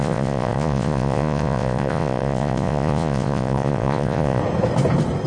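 Empty flat log wagons of a freight train rolling past, their steel wheels rumbling and clicking irregularly on the track. The last wagon passes about three and a half seconds in, and the sound gets a little quieter near the end.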